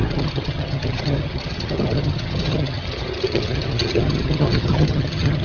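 Wind noise on the microphone of a bicycle in motion, a low rumbling rush that eases off in the middle and builds again near the end.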